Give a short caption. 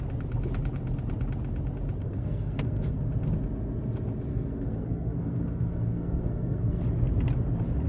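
Vehicle engine running steadily with road rumble on a rough, unrepaired road, with scattered knocks and rattles.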